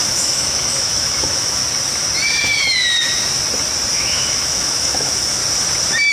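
Steady high-pitched drone of insects with a bird's whistled call twice, each call rising then falling over about a second. One call comes about two seconds in; a louder one comes near the end.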